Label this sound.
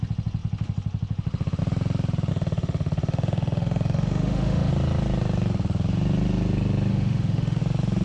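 motorcycle engine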